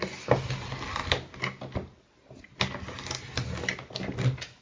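Cutting head of a Fiskars rotary paper trimmer run twice along its rail over a plastic laminating sheet, a scraping, clicking slide each time. The blade is failing to cut through the sheet, perhaps a sign that it needs changing.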